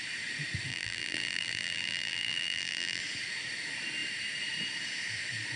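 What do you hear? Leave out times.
Shallow forest stream flowing with a steady soft hiss.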